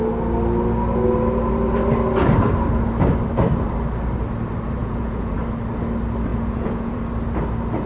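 Tobu 10030 series electric train running, heard inside the passenger car: a rising motor whine as it picks up speed, a few sharp clacks of the wheels over rail joints about two and a half seconds in, then steady running noise.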